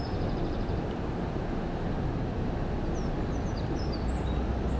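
Steady low rushing outdoor noise, with small birds chirping and trilling over it a few times.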